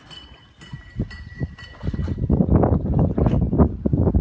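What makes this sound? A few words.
wind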